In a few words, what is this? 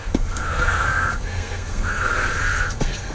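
breathing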